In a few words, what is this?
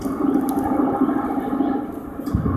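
freight train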